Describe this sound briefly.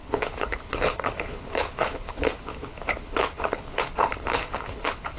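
Close-miked eating sounds: chewing a chocolate-coated ice cream bar, its hard chocolate shell crunching and crackling in dense little clicks.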